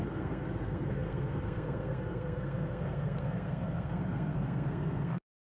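Engine idling, a faint steady low hum. It cuts off suddenly near the end.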